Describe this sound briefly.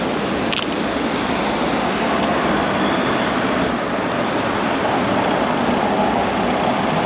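Steady street traffic noise, cars driving past on a city street.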